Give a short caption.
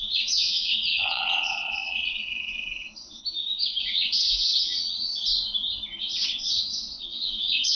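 Songbirds singing in a forest.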